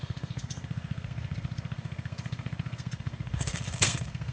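A small engine running steadily, with a low, rapid, even putter. A brief crackly rustle about three and a half seconds in.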